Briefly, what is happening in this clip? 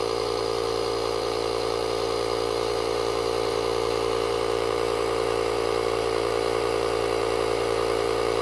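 The built-in 12-volt air compressor of a JFEGWO 6000A jump starter running steadily while it inflates a trailer tire, a continuous motor-and-piston drone.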